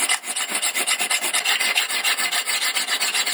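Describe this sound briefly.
Hand file scraping across a steel axe head in quick, repeated strokes, reshaping the bit.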